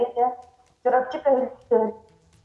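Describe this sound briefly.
Speech only: a person talking in short phrases.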